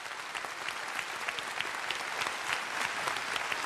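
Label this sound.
applause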